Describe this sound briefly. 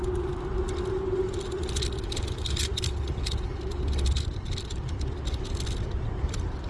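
Busy road-traffic noise with a steady low rumble and frequent light rattling clicks.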